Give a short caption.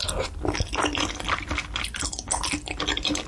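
Close-miked chewing of tteokbokki, chewy rice cakes in spicy broth, with steady mouth clicks and smacks throughout.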